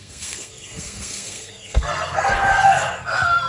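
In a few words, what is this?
rooster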